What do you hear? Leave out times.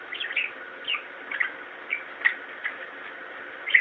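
Small caged parrot giving short, scattered chirps, with a few sharp clicks among them.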